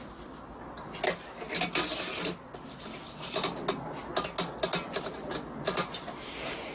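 Irregular clicks and knocks of plastic and metal parts being handled and fitted by hand on a butane-canister brush cutter's small engine, with a short hissy scrape about one and a half seconds in.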